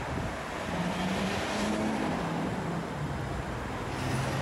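Road traffic passing on a parkway: car engines and tyres swelling past about two seconds in and again near the end, with wind buffeting the microphone throughout.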